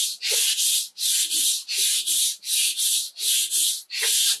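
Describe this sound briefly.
Sandpaper on a block being rubbed back and forth along a bloodwood-and-ebony wooden knife handle.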